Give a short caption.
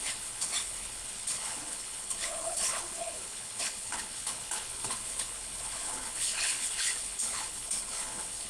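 Marinated chicken pakora pieces sizzling in oil in a wok, stirred with a metal slotted spatula that scrapes and taps against the pan in frequent sharp clicks over a steady frying hiss.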